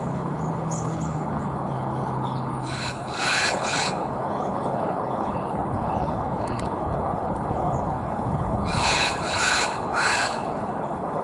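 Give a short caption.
A crow cawing.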